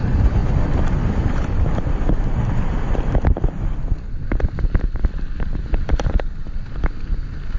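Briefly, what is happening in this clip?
Wind rushing over an action camera's microphone as a mountain bike rides a dirt road, with the rumble of tyres on gravel and many small clicks and rattles from the bike.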